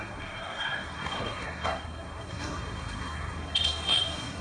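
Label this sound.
rooster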